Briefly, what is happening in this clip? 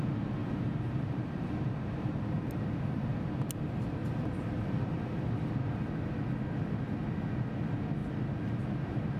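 Cabin noise inside an Airbus A350 in flight on approach: a steady low rumble of its Rolls-Royce Trent XWB engines and airflow past the fuselage, with a couple of faint clicks.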